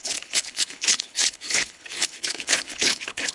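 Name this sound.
fish scaling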